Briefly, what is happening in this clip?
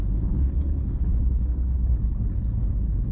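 Porsche 911's rear-mounted flat-six engine heard from inside the cabin as the car pulls away gently: a steady low rumble with no sharp revving.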